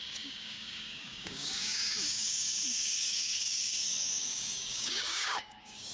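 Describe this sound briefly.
Petrol 3-in-1 brush cutter's engine running at high throttle with a high-pitched whine.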